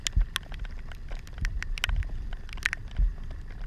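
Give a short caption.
Raindrops hitting the camera housing in pouring rain as irregular sharp ticks, over a low rumble of wind and choppy water around a small boat.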